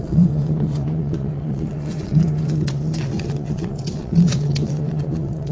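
Low-tack tape being peeled off watercolour paper, a rapid crackle of small ticks. Beneath it runs a steady low hum that swells about every two seconds.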